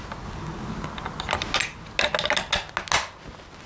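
A quick run of about a dozen sharp metallic clicks and clacks from the M1871 Comblain rifle's falling-block action as it is worked and loaded, about one and a half seconds in.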